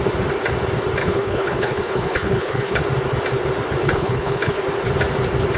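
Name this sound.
ticking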